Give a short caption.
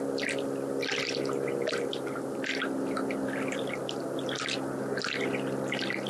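Small lake waves lapping at the shore: irregular short splashes and trickles, one after another.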